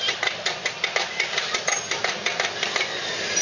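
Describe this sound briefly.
Rapid, fairly even metallic clicking and rattling while a hydraulic press works on an auto-rickshaw fork, pressing its pivot pin.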